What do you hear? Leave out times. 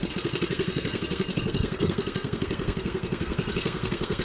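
A small engine idling steadily, with a fast, even low putter.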